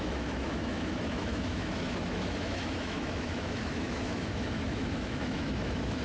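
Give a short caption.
Double-stack intermodal container cars rolling past on the track: a steady rumble and clatter of steel wheels on the rails.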